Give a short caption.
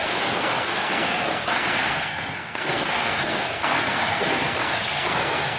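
Kicks and punches landing on kick shields and Thai pads: many overlapping thuds and slaps from several pairs hitting at once.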